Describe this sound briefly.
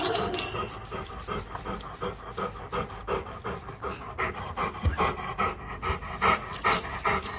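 Rottweiler panting close to the microphone, a quick steady rhythm of breaths, with a couple of sharp clicks early on.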